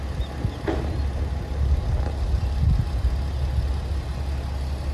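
Steady low rumble of a KiHa 40-series diesel railcar's engine running while the train stands at the platform, with a brief click about a second in.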